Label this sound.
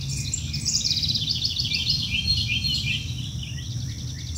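bird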